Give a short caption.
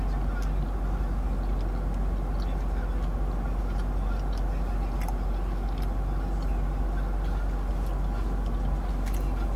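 Steady low hum inside a parked car's cabin.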